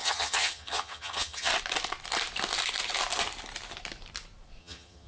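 Foil wrapper of a 2022-23 SP Authentic hockey card pack being torn open and crinkled by hand: a dense crackling for about four seconds, then a few fainter ticks.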